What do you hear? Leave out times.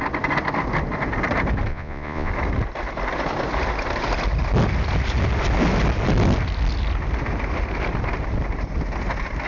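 Wooden roller coaster train running fast along its track, a loud continuous rumble and rattle with heavy wind buffeting on the microphone.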